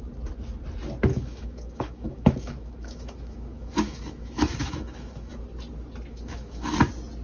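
Plastic lotion and cream bottles being handled and set down into a storage bin: about half a dozen scattered knocks and clatters among light rustling.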